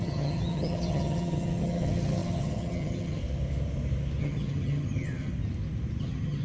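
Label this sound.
birds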